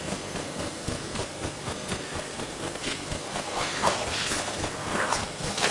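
A performer's feet scuffing and sliding on a stage floor, with clothing rustle, during Meyerhold's biomechanics etude 'Throwing the Stone', over a steady hiss. Four or so short scuffs come in the second half, the loudest near the end.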